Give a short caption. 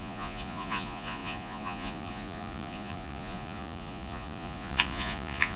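A small spoon stirring batter in a tiny stainless steel cup, scraping and ticking against the metal with scattered sharp clicks.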